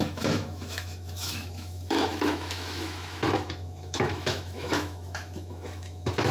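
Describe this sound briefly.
Plastic knocks and clicks as a mixer-grinder's blender jar is lidded and seated onto its motor base: about a dozen short, sharp knocks at uneven intervals, with the motor not yet running.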